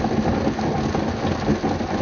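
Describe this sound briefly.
Heavy rain drumming steadily on a car's roof and windows, heard from inside the car.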